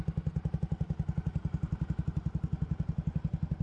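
Modified Honda Twister 250's fuel-injected single-cylinder engine idling steadily through an aftermarket megaphone exhaust, an even beat of about a dozen exhaust pulses a second.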